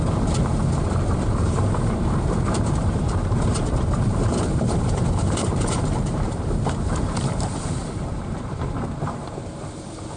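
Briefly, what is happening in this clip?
Car driving slowly along a narrow forest road, heard from inside the cabin: a low, steady rumble of engine and tyres with scattered sharp clicks.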